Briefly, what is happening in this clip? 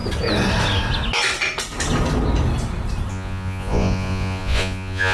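Steel chain clinking and rattling as it is worked at the hook of an engine hoist, with a few sharp metallic clanks.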